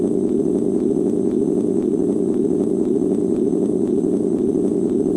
Just an easy rocket boost sound
missle, missle-boost, rocket-boost